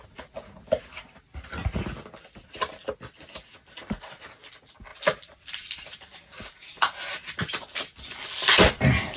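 Sticky tape being pulled off a toy's packaging: scattered clicks and rustles of handling the box, with a louder rip near the end.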